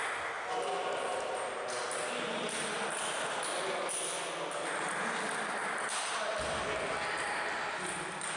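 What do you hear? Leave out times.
Table tennis ball struck back and forth in a rally: a quick run of sharp clicks of the ball on rubber bats and the table, echoing in a large hall.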